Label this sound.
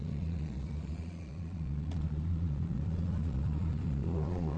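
motorcycle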